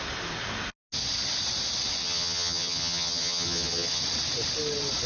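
Steady high-pitched summer insect chorus, dropping out for a moment about half a second in. Faint distant voices come in near the end.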